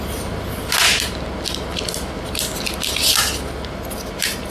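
Thin plastic protective wrap being peeled off a smartphone, crinkling and crackling in scattered sharp snaps, the loudest about a second in and again near the end, over a faint low hum.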